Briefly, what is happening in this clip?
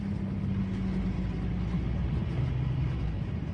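Scania N230UD double-decker bus heard from inside the lower deck: its five-cylinder diesel idles with a steady hum while the bus stands, with a couple of light clicks.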